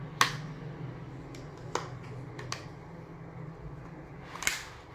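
Plastic back cover of an Infinix Smart 4 phone being pried off by fingernail: a handful of sharp plastic clicks as its clips let go. The loudest comes about half a second in, and a quick cluster comes near the end.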